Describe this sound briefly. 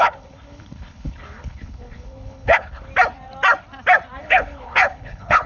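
A herding dog barking repeatedly at sheep in short, sharp barks.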